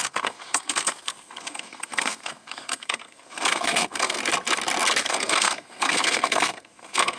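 Rapid plastic and metal clicking and rattling from handling the automatic shifter assembly and its cable linkage, then several scraping, rubbing bursts about a second long each.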